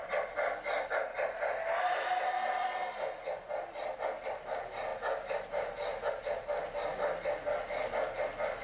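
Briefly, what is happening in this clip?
MTH RailKing O-scale Norfolk & Western J-class 4-8-4 model steam locomotive passing close, its onboard sound system playing rapid, even steam chuffs over the running noise of the train on three-rail track.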